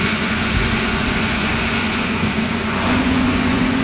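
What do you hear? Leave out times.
Diesel engines of harvest machinery running steadily.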